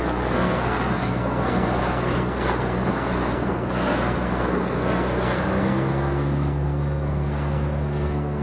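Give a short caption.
Outboard motor of a small skiff running underway.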